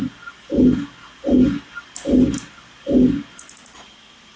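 Computer mouse clicking a few times, faint sharp ticks about two seconds in and again near the end. Under them runs a louder series of dull low thuds, about one every 0.8 seconds, that stops after about three and a half seconds.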